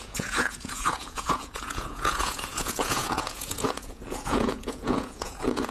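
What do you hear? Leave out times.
Refrozen freezer frost being bitten and chewed.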